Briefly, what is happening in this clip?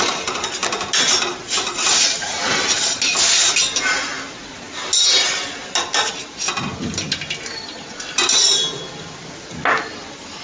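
Steel spoon clinking and scraping against a stainless-steel pot and plate while boiled tomato pieces are scooped out and set down, in scattered irregular knocks.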